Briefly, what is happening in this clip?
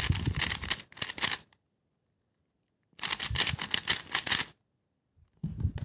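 3x3 plastic speed cube being turned quickly by hand: two bursts of rapid clicking layer turns.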